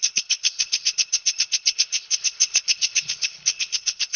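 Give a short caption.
High-pitched, fast and evenly pulsed chirring that runs without a break, from a looped bird-training recording of tengkek buto and walang kecek calls.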